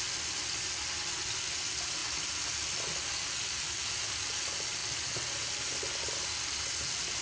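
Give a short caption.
Bathroom tap running steadily into a sink, with faint rubbing of a washcloth on skin.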